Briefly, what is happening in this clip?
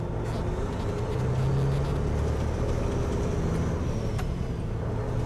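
Straight-piped Caterpillar 6NZ (3406E) inline-six diesel of a semi truck, loud from inside the cab, working through the gears as the truck drives, its pitch stepping up and down.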